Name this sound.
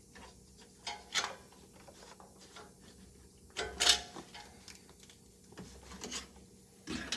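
impact wrench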